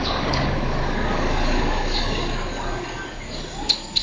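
Outdoor ambient noise: a steady rushing haze with a low hum, with small birds chirping now and then and a quick run of short, high chirps near the end.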